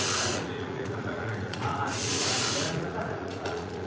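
Small vertical pouch-packing machine with a cup-plate filler running: a steady hum under a hiss that swells and fades about every two seconds.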